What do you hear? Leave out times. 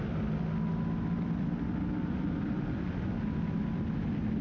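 Sport motorcycle engine accelerating hard.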